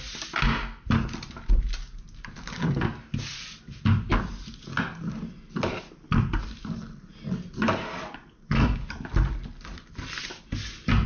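Rolling pin rolling out a thin sheet of pastry dough on baking paper on a countertop: repeated uneven rolling and rubbing strokes with dull knocks.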